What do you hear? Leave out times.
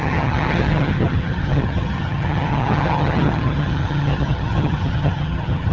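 Wind buffeting the microphone of a camera mounted on a moving road bicycle: a loud, uneven low rushing rumble.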